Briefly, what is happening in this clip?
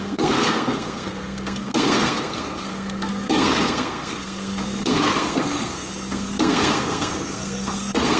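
Diesel pile hammer driving a PHC spun concrete pile.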